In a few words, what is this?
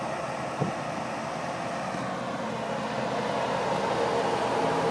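engine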